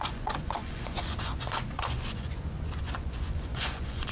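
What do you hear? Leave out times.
Scattered light taps, clicks and rustles of craft materials being handled and worked at a table.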